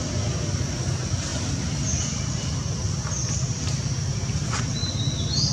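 Outdoor ambience: a steady low rumble under a constant high-pitched hum, with a few short high chirps and faint clicks scattered through.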